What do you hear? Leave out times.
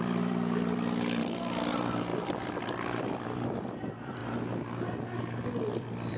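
Light single-engine propeller aircraft passing low overhead, its engine and propeller making a steady drone.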